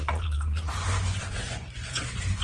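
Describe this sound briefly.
Close-up eating sounds of thin rice noodles from a bowl of meatball noodle soup being slurped up and chewed, with many small wet mouth clicks.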